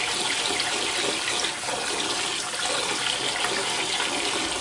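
Kitchen tap running steadily into a stainless steel bowl of rice and water while a hand stirs the rice: rinsing sticky rice to wash the starch out.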